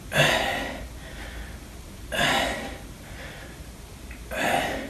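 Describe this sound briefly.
A man's heavy breathing through a set of bent-over barbell rows.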